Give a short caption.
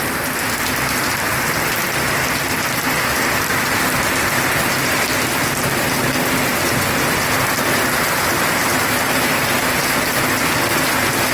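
Heavy rain falling steadily, streaming off a roof edge and splashing onto wet ground.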